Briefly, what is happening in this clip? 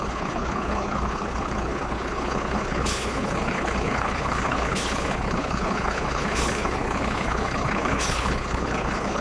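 Iveco Trakker truck engine running steadily, driving the hydraulics as the hooklift arm folds down onto the chassis.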